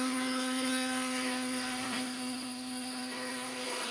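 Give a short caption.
Radio-controlled scale model Bell 206 JetRanger helicopter in flight: a steady, high-pitched whine from its drive with the buzz of the rotors.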